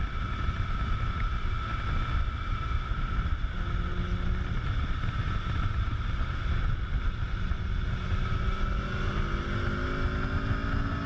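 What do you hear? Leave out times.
Motorcycle engine running at road speed under heavy wind noise on the microphone.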